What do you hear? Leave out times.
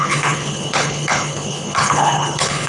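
Steel spoon clinking against a glass bowl while stirring thick semolina batter being thinned with a little water.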